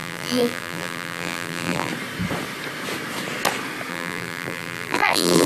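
Mostly quiet, then near the end a short, loud, spluttering blast of a person blowing a raspberry to set off a baby's laughter. A brief faint baby vocal sounds about half a second in.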